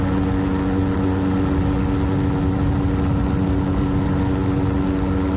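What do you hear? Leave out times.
Ultralight aircraft's engine and propeller running at a steady, unchanging speed.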